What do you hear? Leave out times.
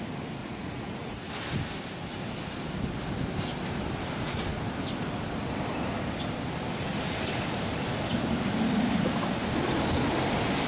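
Typhoon wind gusting through garden trees and buffeting the microphone.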